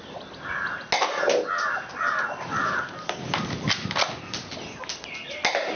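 Toy pistol with a working slide being fired: several sharp snaps, the loudest about a second in and another near the end, with a quick cluster in between. A crow caws about five times in a row during the first half.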